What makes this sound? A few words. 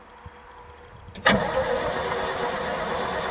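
truck engine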